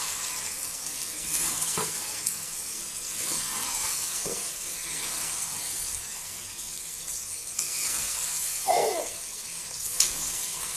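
Battered chicken pieces sizzling as they fry in oil in a steel kadai, with a metal spatula scraping and stirring through them. A short, louder scrape about eight and a half seconds in is followed by a sharp knock of the spatula on the pan.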